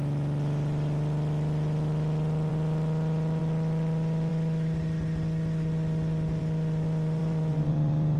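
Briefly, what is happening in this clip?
Lancia Aurelia B24S V6 engine and exhaust while driving.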